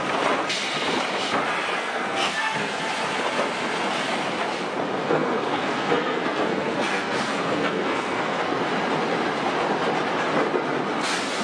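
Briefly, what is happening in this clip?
Sawmill log-handling machinery running: chain conveyors and log decks carrying logs with a continuous metallic clanking and rattling.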